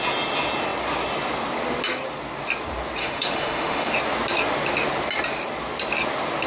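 Metal fork clinking and scraping against a ceramic plate of spaghetti: about half a dozen sharp clinks at irregular intervals, the loudest about one and a half seconds in, over a steady background hiss.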